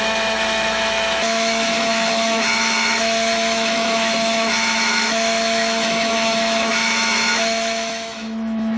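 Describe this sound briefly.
Bravoprodigy BE2015 desktop CNC engraver cutting a rubber stamp sheet.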